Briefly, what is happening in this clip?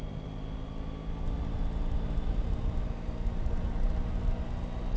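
Motorcycle engine accelerating.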